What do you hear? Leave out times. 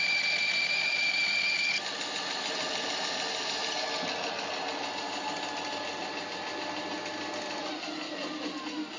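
Bandsaw running and cutting through a thick block of painted timber, with a steady high whine.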